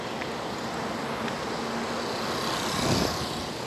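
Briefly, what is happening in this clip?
City street traffic noise.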